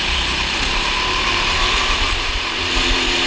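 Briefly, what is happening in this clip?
Go-kart engine running steadily, heard close up from a camera mounted on the kart, with a strong low rumble.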